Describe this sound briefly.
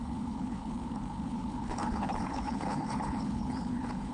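Steady electrical hum and hiss from a nest-box camera's audio.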